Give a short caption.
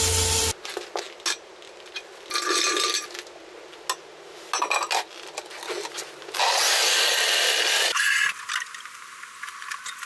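Workshop tool and metal-handling sounds.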